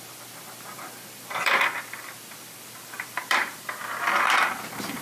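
Perplexus Epic plastic maze sphere being tilted in the hands: three sharp clicks, the first under two seconds in and the loudest, with a short rattle around the last, as the ball and the plastic pieces knock together.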